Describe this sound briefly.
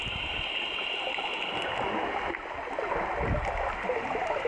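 Water sloshing and gurgling around a camera held underwater, muffled, with irregular low thumps as it moves through the water.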